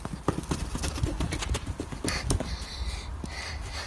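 Footsteps of a child jogging on the spot on grass: a quick, even run of soft thuds.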